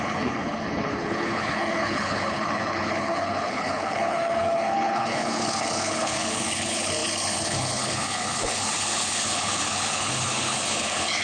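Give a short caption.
Diesel engine of a crawler crane running steadily as it works a dragline bucket on cables and chains.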